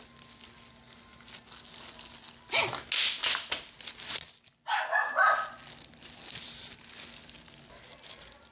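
A clear plastic glove crinkling and rustling right at the microphone, in loud bursts about two and a half to five and a half seconds in and more softly after.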